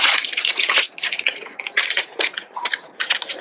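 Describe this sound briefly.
Paper crackling and rustling as a letter and a small envelope are handled, a quick irregular run of crisp crackles.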